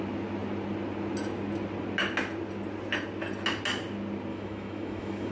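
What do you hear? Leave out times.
A steel spoon clinking and scraping against a steel bowl as chopped onion is tipped out of it.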